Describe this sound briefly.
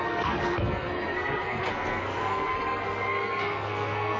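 Seibu New 2000 series chopper-controlled electric train running, heard from inside the car. The motor whine's several tones rise slowly in pitch as the train gathers speed over the rumble of the rails.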